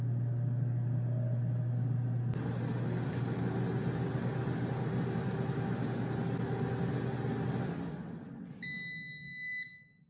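PowerXL Vortex Pro air fryer's fan running with a steady hum, then winding down as the cooking cycle ends. Two long beeps follow, signalling that cooking is done, and then a few clicks as the basket is pulled out.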